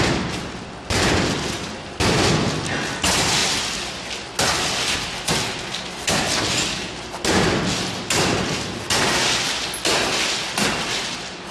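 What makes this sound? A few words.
glass breaking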